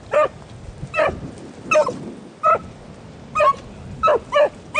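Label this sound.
dog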